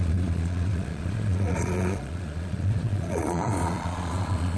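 Thunder rumbling on and off as a low, uneven rolling sound during a thunderstorm, with two brief noisier passages about a second and a half and three and a half seconds in.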